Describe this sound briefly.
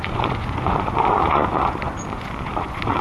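Raleigh Redux bicycle tyres rolling over an icy, snow-crusted path, with irregular crackling and crunching as the tyres break the ice crust over the steady rolling noise.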